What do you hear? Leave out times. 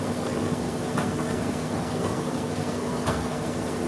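Indesit IDC8T3 condenser tumble dryer running.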